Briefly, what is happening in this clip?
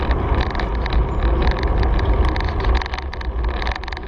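Bicycle riding on a paved trail, heard through a handlebar-mounted camera: a steady deep rumble of wind on the microphone and tyres on asphalt.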